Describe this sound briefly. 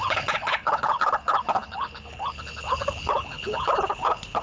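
White-breasted waterhens calling: the ruak-ruak call used as a hunting lure, a dense, rapid run of repeated calls that swells into louder, fuller bouts a couple of times.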